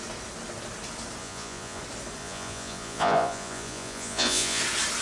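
Wooden spatula stirring chicken in green curry sauce and freshly poured chicken stock in a stainless steel pan, over a low simmering hiss. A sharp knock about three seconds in, then a louder sizzling hiss near the end.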